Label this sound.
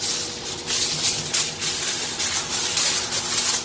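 aluminium foil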